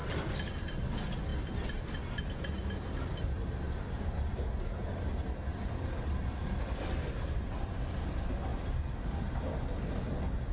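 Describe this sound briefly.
CSX freight train cars rolling past: a steady loud rumble of steel wheels on rail, with sharp clacks scattered through it.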